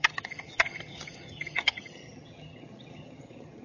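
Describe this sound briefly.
Clicks and rattles of hand work on engine-bay parts around the spark plug wiring: a few sharp single clicks.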